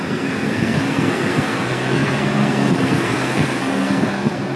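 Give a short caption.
Street traffic: a motor vehicle's engine running with a steady low hum over a noise of passing traffic, with some wind on the microphone.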